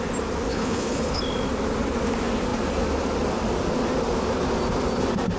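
Honeybee colony buzzing steadily from an open hive box, a dense even hum of many bees. A couple of sharp clicks sound just before the end.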